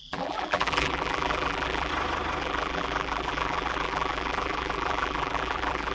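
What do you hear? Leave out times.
Tractor engine running steadily.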